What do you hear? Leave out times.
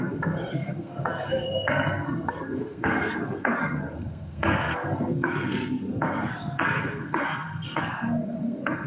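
Chalk on a chalkboard, drawing a diagram.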